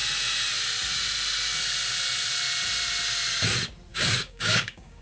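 Cordless drill running steadily for nearly four seconds, its pitch sagging slightly as the bit bores into the metal passive radiator plate on a JBL Charge 4 speaker, then three short squeezes of the trigger. The bit is not a metal-cutting bit.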